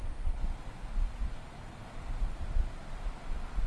Buskirk Ave, Pleasant Hill, CA, USA - Pleasant Hill Parking Lot
Ambient sounds of cars passing on the freeway adjacent to the parking lot of a Best Buy, shopping carts and cars passing by, and the sound of wind.
Recorded on a Zoom H4n.